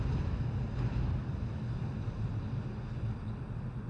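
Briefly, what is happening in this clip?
Queensland Rail diesel tilt train (Spirit of Queensland) passing by.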